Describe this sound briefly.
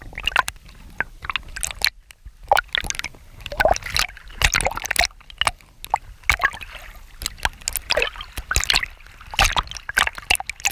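Sea water sloshing and splashing against a camera at the surface as it moves, with many sharp, irregular splats over a low rumble.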